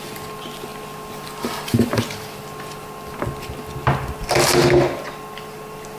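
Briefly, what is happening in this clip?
Kittens scuffling and play-fighting on a wooden floor: scattered light knocks and thumps.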